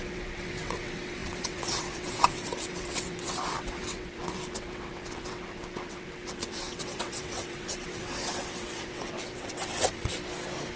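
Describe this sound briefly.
Corrugated cardboard being handled.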